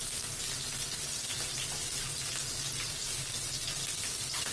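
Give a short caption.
Meat and vegetables sizzling on an electric tabletop yakiniku grill: a steady frying hiss with continual small crackles.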